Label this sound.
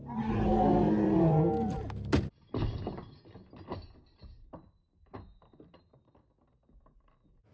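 groan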